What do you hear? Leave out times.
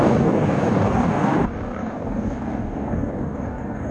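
Military helicopters' rotor and turbine noise, a steady rush of sound spliced from several clips.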